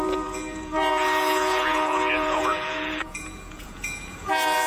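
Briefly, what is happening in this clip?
Union Pacific diesel locomotive's air horn sounding a long chord blast, a brief break.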